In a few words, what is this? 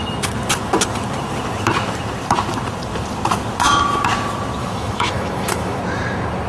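basketball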